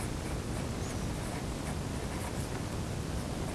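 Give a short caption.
Pencil scratching on paper in short, irregular strokes as a child writes, faint over a steady low room hum.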